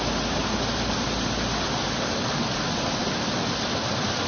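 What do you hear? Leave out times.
Water rushing steadily down a small rock-lined stream and spilling over a stone ledge.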